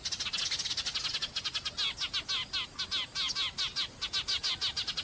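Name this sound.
sparrows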